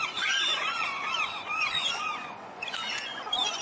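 A flock of gulls calling: many short, arched calls overlapping in quick succession, thinning out after about two and a half seconds.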